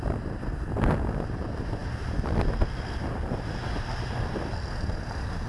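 Wind buffeting the microphone: a steady low rumble with two stronger gusts, about half a second in and around two and a half seconds in. Underneath, a 2006 Lincoln Town Car drives off across a concrete parking deck.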